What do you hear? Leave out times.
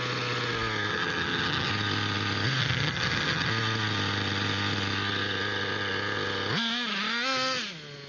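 Small nitro glow engine of an RC monster truck (Thunder Tiger EK4 S2 with a Pro 70BX engine) running at a steady high idle.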